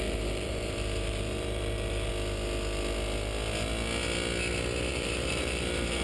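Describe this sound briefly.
Falcon XP single-seat ultralight's engine running close by as the plane taxis on grass.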